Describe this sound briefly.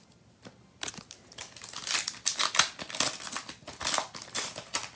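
A trading-card pack wrapper being crinkled and torn open.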